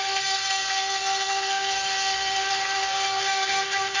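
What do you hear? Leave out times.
Dremel rotary tool switching on and spinning up to a steady high whine with a hiss over it as the bit grinds excess resin off a resin model-kit part.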